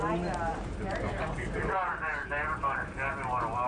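Voices talking over the low, steady running noise of a parking-lot tram.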